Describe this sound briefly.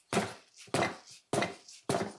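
Dull thunks, about eleven in all.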